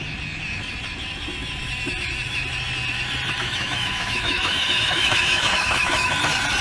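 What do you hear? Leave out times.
Axial SCX24 micro rock crawler's small electric motor and geared drivetrain whining as it drives.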